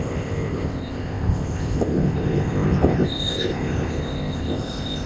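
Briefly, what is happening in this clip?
NJ Transit bilevel commuter coaches rolling slowly past and braking to a stop, a steady low rumble with scattered high-pitched squeals from wheels and brakes.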